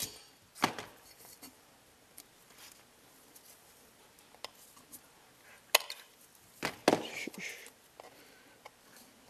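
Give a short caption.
Small metal parts of a wood boiler's air damper and stepper motor clicking, knocking and rattling as they are handled and fitted together by hand on a workbench. The knocks come on and off.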